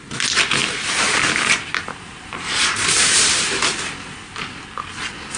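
A sheet of paper being handled and crumpled, crinkling and rustling in irregular bursts, with a few light taps toward the end.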